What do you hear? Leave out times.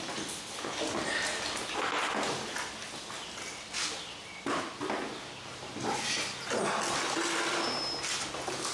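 Scattered metallic clinks and knocks as a long steel bar and other metal parts are handled on a wooden pallet, with a few longer scraping, rustling spells later on.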